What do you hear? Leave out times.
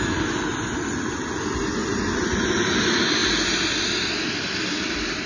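Jet turbine of a radio-controlled Airworld F-104 Starfighter scale model running steadily as the model taxis on grass.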